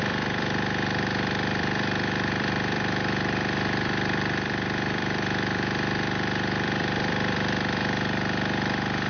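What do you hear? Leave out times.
Denyo single-cylinder diesel generator running steadily under a load of electric heaters of about 1.1 to 1.4 kW, on ordinary diesel fuel.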